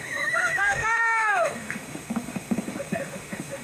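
A horse whinnying once, about a second long: a quavering high start, then a stronger call that falls away in pitch. Heard as played back through a television speaker, followed by a few fainter scattered knocks.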